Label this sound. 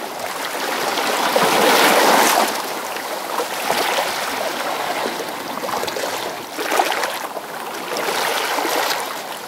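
sea waves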